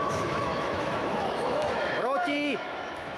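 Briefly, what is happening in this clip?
A futsal ball being kicked and bouncing on a hard indoor court during play, among shouting voices in a large sports hall.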